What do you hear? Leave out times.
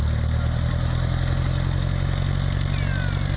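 An engine running steadily at low revs, a deep, even note that holds level.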